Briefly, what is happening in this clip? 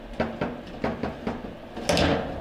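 Table football game in play: the ball and the rod-mounted players knock and clack against each other and the table walls in quick irregular strikes.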